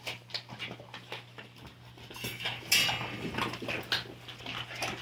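Dogs crunching on raw chicken feet: faint, irregular crunches and clicks, with the loudest crunch about two and a half seconds in.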